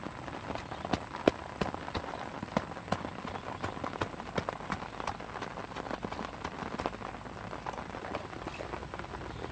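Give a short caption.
Wooden pestle and metal spoon working a chopped salad in a clay mortar: dense, irregular clicking and scraping with occasional sharper knocks.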